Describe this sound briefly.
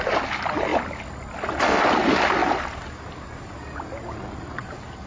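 Shallow muddy water splashing and sloshing in several irregular bursts, separated by quieter stretches, as a person wades and works a bamboo plunge-basket fish trap down into the water.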